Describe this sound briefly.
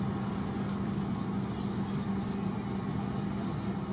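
A steady, low mechanical hum.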